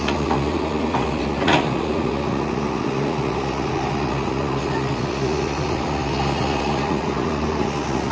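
Diesel engine of a Tata Hitachi hydraulic excavator running steadily under load while its bucket digs in wet mud, with a sharp knock about one and a half seconds in.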